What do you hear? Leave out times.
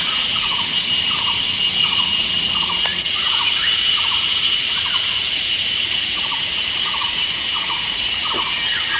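A steady, shrill chorus of forest insects, with a quick, continuous train of short lower chirps beneath it.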